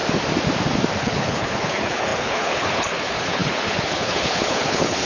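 Ocean surf breaking and washing up a sandy beach, a steady hiss that cuts off suddenly near the end, with wind buffeting the microphone.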